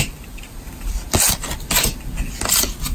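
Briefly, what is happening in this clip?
Stack of baseball trading cards being handled and flipped through: faint, irregular clicks and scrapes of card stock sliding against card.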